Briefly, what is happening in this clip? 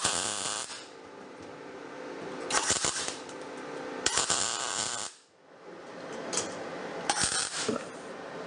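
MIG welder tack-welding thin sheet-steel roof seams.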